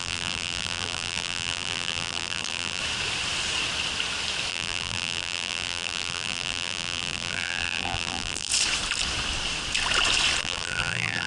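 Spring creek water flowing steadily, an even soft rush of moving water, with a few sharp clicks and knocks in the last few seconds.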